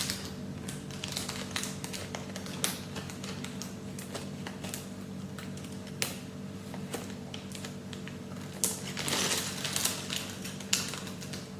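A plastic polybag being peeled off a paper magazine cover: faint crinkling and rustling of plastic and paper with scattered small clicks, over a low steady hum, and a louder rustle near the end.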